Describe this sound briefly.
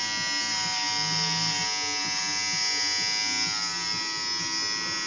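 Electric hair clippers buzzing steadily as they shave a head close to the scalp.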